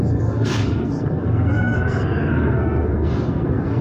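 A marker squeaking on a whiteboard as two digits are written. There is a short sharp tick early on, then thin squeaky tones that rise and fall for about a second near the middle, over a steady low hum.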